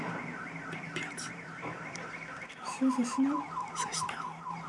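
A parked car's alarm sounding after a low-speed bump: a rapid repeating chirp, about five a second, which gets louder about three seconds in.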